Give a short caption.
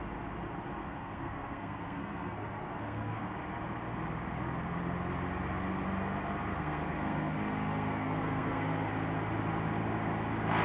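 The 41 hp petrol engine of a mobile wood chipper running steadily with no load.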